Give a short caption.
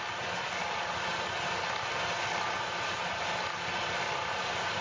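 Vintage flat-belt-driven woodworking machine running steadily, its cutter working a length of timber with a chain-and-sprocket feed, a constant mechanical drone and rattle.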